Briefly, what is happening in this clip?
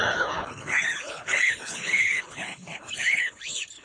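A troop of macaques calling, with many short squealing calls that rise and fall in pitch and overlap one another.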